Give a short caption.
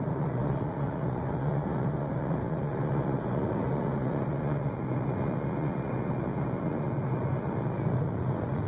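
Steady cabin noise of a Jeep Grand Cherokee with a 5.7-litre Hemi V8 cruising at highway speed, about 80 mph at around 2,000 rpm: a low engine hum under tyre and wind noise.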